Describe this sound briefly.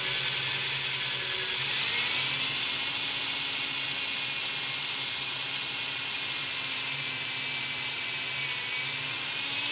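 Corded electric drill boring into the hardened-steel press ring of a rear axle bearing, running steadily with a faint whine that drifts in pitch.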